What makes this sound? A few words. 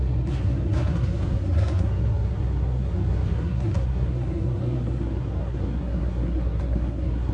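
bus engine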